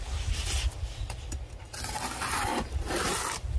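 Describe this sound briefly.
Kitchen knife cutting and scraping through a frozen napa cabbage head: irregular crisp crunches and scrapes with short pauses between, the cabbage frozen solid in the hard cold.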